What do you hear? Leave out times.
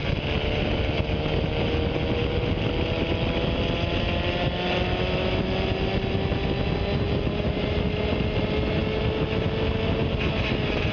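Onboard sound of a vintage open-wheel formula race car's engine under hard acceleration.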